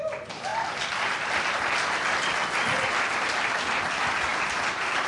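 Audience applauding. The clapping builds up within the first second, holds steady, and eases off a little near the end.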